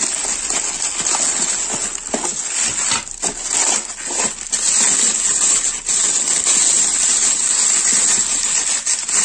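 Clear plastic packaging bags crinkling and rustling in the hands as a machine part is unwrapped and pulled out of a cardboard box, a continuous crackle of many small sharp crinkles.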